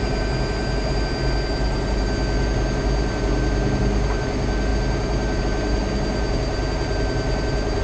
Sound effects > Objects / House appliances
Our washing machine doing its water-extraction business on clothes being laundered.